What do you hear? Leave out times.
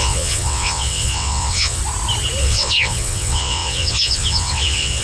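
Night chorus of calling frogs and insects at a waterhole.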